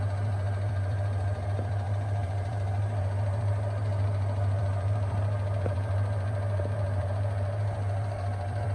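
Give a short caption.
Washing machines on an 800 rpm spin, running with a steady low hum that holds constant throughout.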